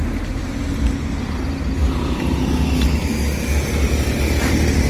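Steady low rumble of a motor vehicle's engine, growing a little louder toward the end.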